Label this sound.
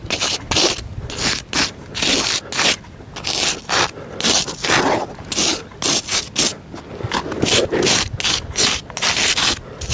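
rubbing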